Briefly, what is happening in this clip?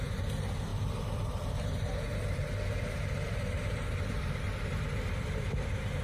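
Diesel engine of a Volvo EW205 wheeled excavator idling steadily while it is loaded onto a truck, with a few sharp knocks.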